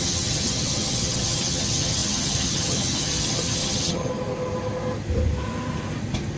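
IMES-ICORE CORiTEC 350i PRO 5-axis milling machine blowing compressed air at its spindle over the tool magazine, a steady loud hiss that cuts off suddenly about three and a half seconds in. After it come faint whining tones, a thump and a sharp click.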